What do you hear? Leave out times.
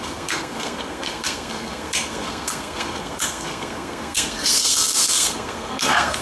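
Crunching and chewing of a crisp, seedless green Thai ambarella (cóc Thái).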